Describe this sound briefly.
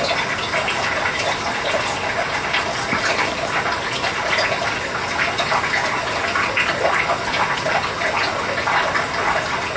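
A cat eating from a small bowl, scooping food with its paw: irregular small clicks and chewing noises over a steady hiss.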